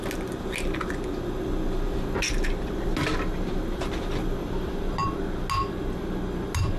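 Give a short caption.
Raw eggs being cracked into white ceramic bowls: a series of sharp taps and clinks of shell and fingers against the bowl rims, with a steady low hum underneath.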